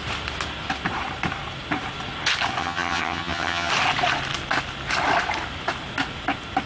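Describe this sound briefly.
Leaves rustling and crackling as a hand pushes them down into a plastic bucket.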